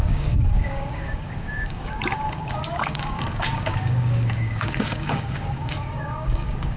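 Rubber boots squelching through soft mangrove mud, with a few sharp clicks, over faint bird calls.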